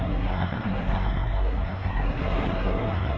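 Fishing boat's engine running steadily under way, mixed with the rush of water and wind.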